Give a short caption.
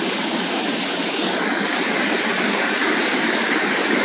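Tiered waterfall carrying a heavy flow of water, falling over rock ledges in a steady, even rush.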